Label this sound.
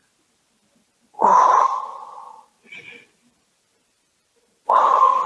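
breathing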